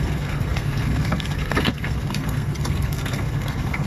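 Rain and hail hitting the chase vehicle: irregular sharp ticks over a steady low hum, with a louder cluster of hits just under two seconds in.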